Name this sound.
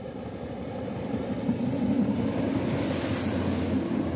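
diesel locomotive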